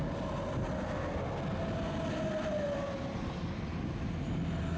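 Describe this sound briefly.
Highway traffic with semi trucks and cars passing: a steady rush of tyres and engine drone.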